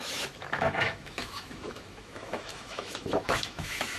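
Sliding paper trimmer and sheets of cardstock being handled on it: a sharp click at the start, then a string of light clicks and short scrapes as the paper is slid and repositioned under the cutter.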